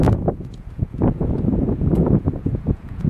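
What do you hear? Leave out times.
Wind buffeting the microphone in an uneven low rumble, with scattered sharp clicks and knocks of Alpine ibex hooves on rock and loose stones.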